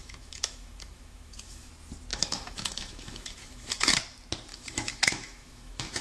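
Small clicks and scratchy rustles of rubber loom bands being worked off a plastic loom with a hook and fingers, with a louder rustle about four seconds in.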